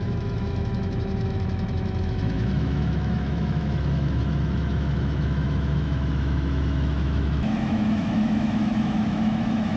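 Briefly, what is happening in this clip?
Diesel engines of farm machinery running steadily.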